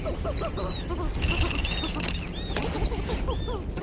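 Animal calls: a faint chorus of short chirps, several a second, with a few higher chirps now and then over a steady hiss.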